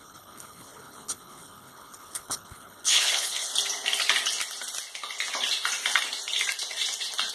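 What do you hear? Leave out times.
A water-dipped, potato-stuffed bread roll deep-frying in hot oil, sizzling and crackling densely.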